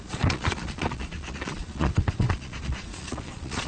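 Writing by hand on paper: irregular scratchy pen strokes and small taps, with a few louder knocks about two seconds in.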